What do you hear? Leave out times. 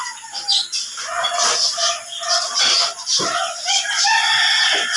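Chickens clucking and a rooster crowing.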